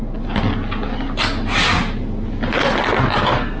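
Foil-lined freeze-dried meal pouch crinkling and rustling as it is handled, in a few short bursts: one brief, a louder one about halfway, and a run of crinkles near the end.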